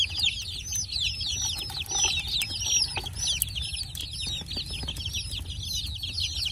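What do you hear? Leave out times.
A flock of young chicks peeping nonstop, many short high calls overlapping, with a low steady rumble underneath.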